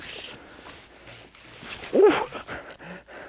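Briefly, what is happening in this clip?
A hooked sea trout splashing at the surface while being played on a fly rod, heard as many small irregular splashes and ticks.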